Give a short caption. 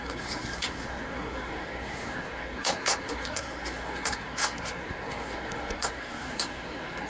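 Spoons clicking and scraping against a metal tray and a plate, a dozen or so sharp clicks at irregular intervals over a low steady hum.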